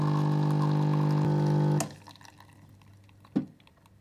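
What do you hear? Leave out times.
Ambiano espresso machine's pump humming steadily while a two-cup shot pours into the cup.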